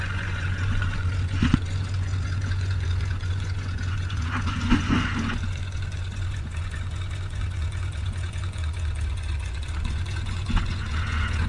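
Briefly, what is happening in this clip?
1979 Ford Bronco's V8 engine idling steadily, warming up after a cold start in the snow. A few short knocks.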